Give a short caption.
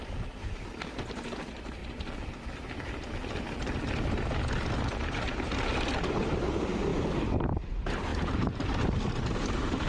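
Wind rushing over the helmet-camera microphone and mountain bike tyres rolling over loose gravel at speed, with steady fine clicks and rattles from the stones and bike.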